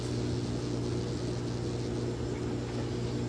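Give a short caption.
A steady mechanical hum with a low drone.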